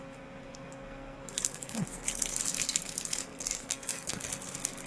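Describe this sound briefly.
Foil candy wrapper being unwrapped by hand: a few faint clicks.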